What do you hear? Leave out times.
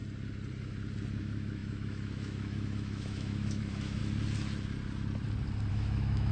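Jeep Wrangler JL Sport running at low revs as it crawls over a deep rut, its tires crunching and scraping on rocks and gravel.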